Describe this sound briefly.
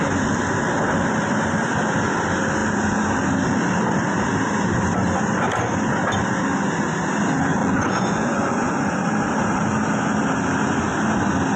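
Komatsu PC200-6 hydraulic excavator running steadily under load as its boom, arm and bucket work and the upper body swings, with a number of sharp metal clanks scattered through it.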